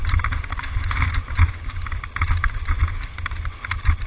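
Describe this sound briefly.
Mountain bike riding fast down a rough grass and gravel trail: wind buffeting the microphone as a low rumble, over dense irregular rattling and clatter of the tyres and bike over the bumpy ground.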